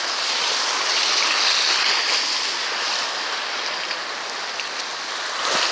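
Sea waves washing against a rocky shore: a steady hiss of surf, with a brief louder surge near the end.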